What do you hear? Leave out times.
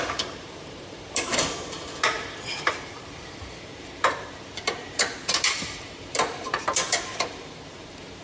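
Irregular metallic clinks and clanks of a steel hook tool against the transmission belt's tension spring and the tractor's steel frame as the spring is pulled through the frame and worked into its hole.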